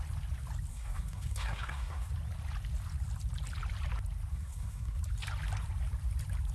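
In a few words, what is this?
water lapping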